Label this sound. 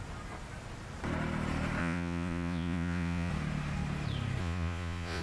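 vehicle engine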